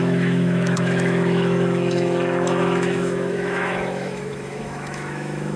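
Propeller-driven aerobatic airplane engine droning overhead in a steady, even tone. It swells to its loudest midway and then fades a little as the plane flies a figure.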